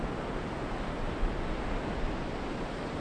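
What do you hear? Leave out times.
Atlantic surf breaking and washing up a sandy beach: a continuous rush of waves that swells and eases.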